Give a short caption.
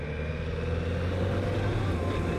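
BMW K1200RS inline-four engine running under way, heard from the rider's helmet camera together with wind noise.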